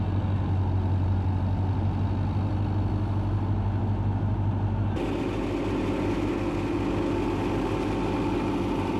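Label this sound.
thresher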